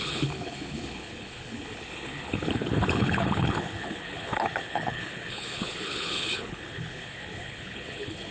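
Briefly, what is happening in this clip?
Scuba regulator exhalation bubbles, heard underwater through a GoPro housing.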